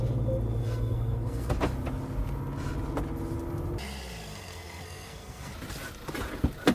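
Car engine running with a steady low drone, then a car rolling in and slowing, with a few sharp clicks and crunches near the end.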